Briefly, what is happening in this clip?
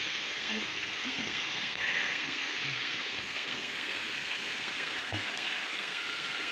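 Steady, even hiss of forest background noise.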